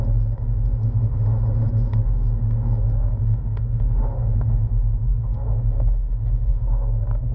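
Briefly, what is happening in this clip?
Steady low rumble of a Porsche 997's flat-six engine and tyres on wet road, heard from inside the cabin while driving.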